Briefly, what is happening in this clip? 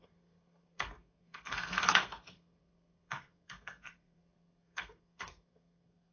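Amiga 2000 keyboard keys being pressed to check that each one registers. There are a few scattered single key clicks and two runs of fast keystrokes.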